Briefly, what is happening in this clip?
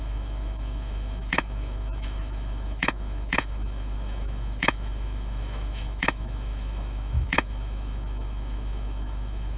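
Computer mouse button clicking: about fourteen sharp single clicks at uneven intervals, a few in quick pairs.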